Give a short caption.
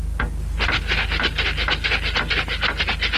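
Film-handling machinery in a cinema projection booth clicking over a low steady hum.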